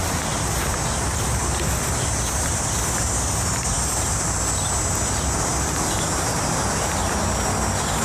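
Insects trilling steadily in one high, unbroken band, the late-summer daytime insect chorus of a park, over a low rumble.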